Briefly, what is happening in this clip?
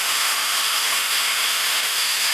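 Handheld plasma cutter cutting through steel plate.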